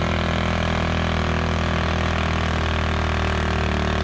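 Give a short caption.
Small garden tractor engine running steadily.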